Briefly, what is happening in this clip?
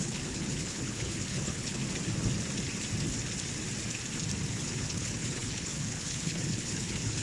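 Steady rain hiss.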